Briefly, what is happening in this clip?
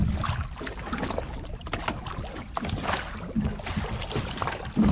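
Water sloshing and splashing around a small fishing boat, with irregular knocks and handling noises.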